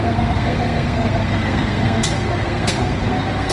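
Diesel-electric locomotive idling with a steady low engine rumble. Three short, sharp hisses come about two seconds in, then twice more within the next second and a half.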